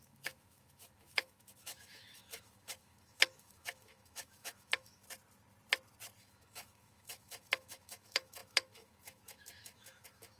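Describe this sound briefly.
Kitchen knife chopping leafy herbs on a wooden cutting board.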